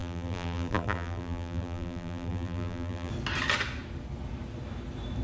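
Metal chopsticks clicking and clattering against bowls and dishes on a table, with a louder short clatter a little past the middle, over a steady low background hum.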